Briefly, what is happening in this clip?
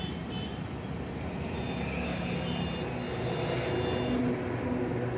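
Steady rumble of running vehicle engines and traffic.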